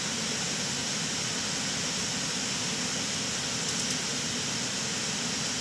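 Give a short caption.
Steady cockpit noise of an airliner in flight: an even rushing hiss of airflow and air conditioning over a low rumble, with no change in level.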